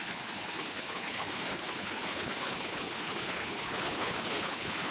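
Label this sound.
waterfall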